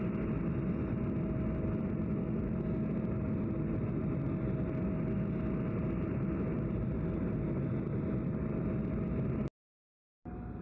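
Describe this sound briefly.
Jet airliner cabin noise in flight.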